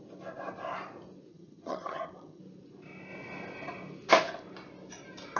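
Kitchen knife cutting thin bone-in pork chops on a wooden cutting board: a few rasping sawing strokes, then a loud sharp knock about halfway through and a smaller one near the end.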